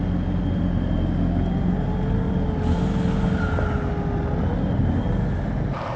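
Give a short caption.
Heavy diesel farm and haulage machinery running: a tractor and wheel loader at the maize silage heap, with a wavering whine over the engine hum.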